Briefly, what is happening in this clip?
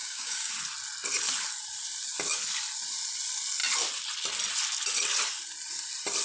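Metal ladle stirring chunks of jackfruit curry in a metal karahi, scraping and knocking against the pan over the sizzle of the frying masala.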